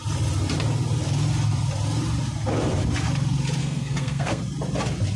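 Sharp clicks and knocks from the plastic back cover of an LED TV being lifted off and handled, over a steady low engine-like hum.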